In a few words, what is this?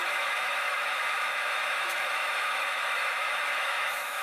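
forge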